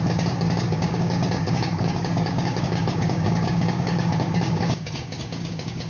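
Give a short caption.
Suzuki GT 750 water-cooled three-cylinder two-stroke engine idling steadily, its revs just settling after a blip.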